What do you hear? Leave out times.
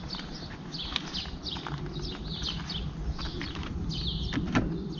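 Birds singing with a steady run of short falling chirps.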